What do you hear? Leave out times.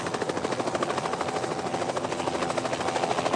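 Light helicopter flying, its rotor blades giving a steady, rapid chop.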